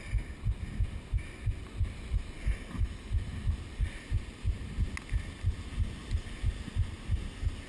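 Low, even thumping close to the microphone, about three to four beats a second, with a single sharp click about four and a half seconds in.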